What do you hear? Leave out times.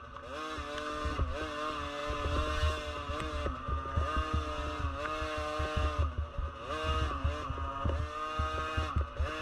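Small motorcycle engine running and revving, its pitch rising and dipping.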